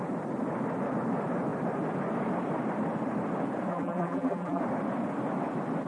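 NSWGR steam locomotive running with a train, heard from alongside the engine: a steady, dense rumble of exhaust and running gear with no separate beats standing out.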